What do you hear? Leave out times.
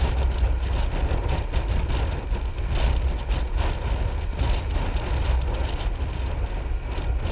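Riding noise of a Piaggio MP3 500 three-wheeled scooter at road speed: wind rushing over the microphone with a deep, fluttering rumble, mixed with the steady sound of the single-cylinder engine and the tyres on the road.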